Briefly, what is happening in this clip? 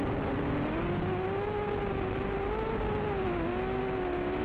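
FPV racing quadcopter's brushless motors whining loud and close, the pitch wavering up and down with throttle.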